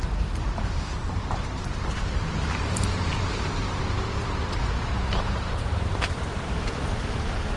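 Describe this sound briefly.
Road traffic around a mall parking lot: cars passing in a steady, heavy low rumble.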